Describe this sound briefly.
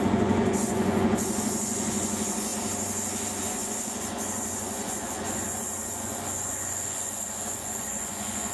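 InterCity 125 train passing: the diesel engine of a Class 43 power car running, over the rumble of wheels on the rails.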